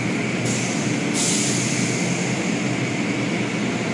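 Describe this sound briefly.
Tunnel car wash machinery running, heard from inside the car.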